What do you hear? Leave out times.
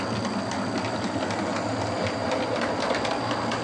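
Model train running on the track.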